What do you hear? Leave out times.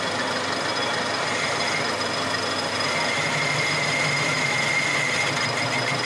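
Metal lathe starting up and running steadily with a cast tractor leveling-box housing spinning in its chuck.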